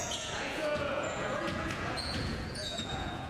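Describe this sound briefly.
Live basketball game sound in a gymnasium: a ball dribbling and bouncing on the court floor among players' indistinct shouts and calls.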